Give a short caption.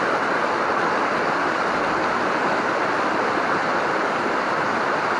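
Shallow river babbling over rocks: a steady, even rush of water.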